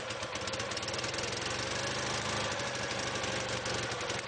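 Citroën 602 cc air-cooled flat-twin engine (M-28) running steadily with a rapid, even firing beat, just after catching on its first start following restoration.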